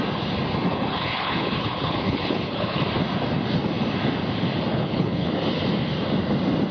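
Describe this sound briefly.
Jet engines of an easyJet Airbus A319 airliner running steadily as it moves along the runway, a continuous rumble with a faint whine above it.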